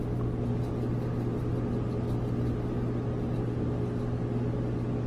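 A steady low hum with a few constant tones and no distinct events, typical of an appliance or fan running in a kitchen.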